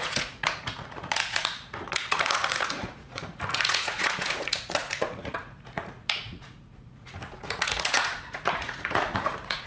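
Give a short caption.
Empty plastic water bottle crinkling and crackling as a puppy chews and paws at it, in irregular bouts.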